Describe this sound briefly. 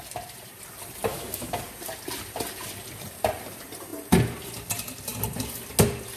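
Tap water running into a kitchen sink while stainless steel pots, bowls and a colander are washed, with frequent clanks and knocks of metal on metal.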